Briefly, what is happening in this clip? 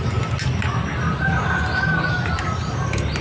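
Birds chirping in the background.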